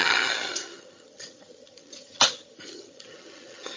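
A breathy exhale fading over the first second, then a few faint clicks, one sharper about two and a half seconds in, as the cap of a freezer-chilled aftershave splash bottle is twisted while it is frozen shut.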